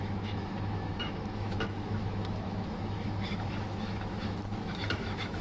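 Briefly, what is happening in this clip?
Omelette sizzling in a flat pan while a steel spatula scrapes and taps against the pan to fold it, with scattered clicks and scrapes over a steady sizzle and a low steady hum.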